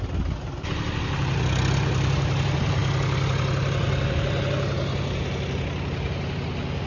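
Diesel engines of two tractors, a John Deere 5036 D and a Mahindra 265 DI XP Plus, running hard under load as they pull against each other on a chain. The engine noise swells about a second in and then holds a steady low drone.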